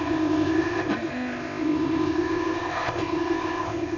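Honda CBR1000RR-R Fireblade SP's 999cc inline-four at high revs under hard acceleration. The pitch climbs slowly and is broken by quick gear shifts about a second in and again near three and four seconds in.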